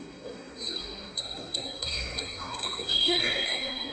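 Handball bouncing on the sports-hall floor and shoes squeaking as players move on the court, with voices in the hall and a louder, longer high-pitched sound a little after three seconds.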